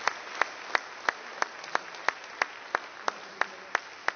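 Audience applause thinned out to one person clapping steadily, about three claps a second, over faint fading crowd noise.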